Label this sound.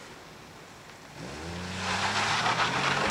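car engine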